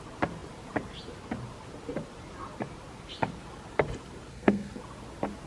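Footsteps climbing a metal-framed stairway, about two steps a second, each a dull thump, the loudest a little before the end.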